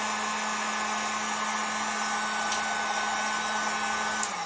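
Electric heat gun running steadily with its fan motor humming, blowing hot air to shrink polyester covering tight on a model wing. Near the end it is switched off and the motor winds down.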